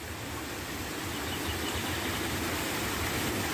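Rushing water of a shallow stream running over rocks in small cascades: a steady rush that grows gradually louder.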